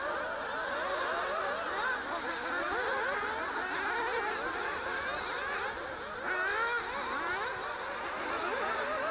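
Several nitro-powered RC buggy engines racing at once, a tangle of high, buzzing pitches rising and falling as the cars are throttled on and off around the track.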